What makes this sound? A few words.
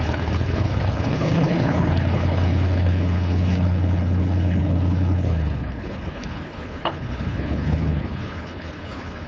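outboard motor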